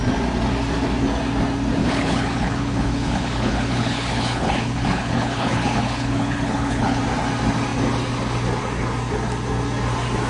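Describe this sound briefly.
Build-A-Bear stuffing machine's blower running, blowing fiberfill into a teddy bear held at its nozzle: a steady hum.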